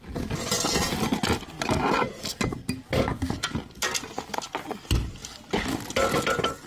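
Irregular knocks, scrapes and light clinks of manual work on a packed-earth roof: a hand tool striking the earth and rubble being shifted by hand.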